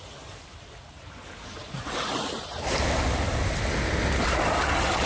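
Sea waves washing on the shore, with wind rumbling on the microphone. It grows louder about two and a half seconds in.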